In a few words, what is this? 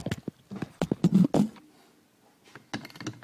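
hammer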